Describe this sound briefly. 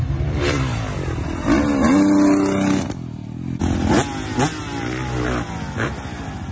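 Motocross dirt bike engines revving up and down as riders jump and corner.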